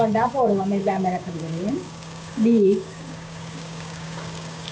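Vegetables frying in oil in a nonstick wok, a faint steady sizzle with fine crackling. A voice-like wavering sound comes and goes over it in the first three seconds, loudest just before the third second.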